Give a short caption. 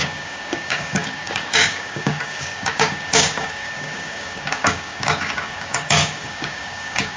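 Plastic K'nex pieces clicking as they are snapped together and handled on a wooden tabletop: irregular sharp clicks.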